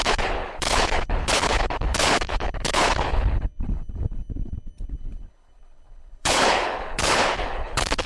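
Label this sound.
pistol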